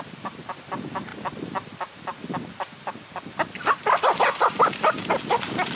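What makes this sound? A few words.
chicken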